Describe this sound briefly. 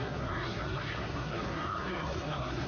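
Sprintcar engines running at low speed, a steady rumble.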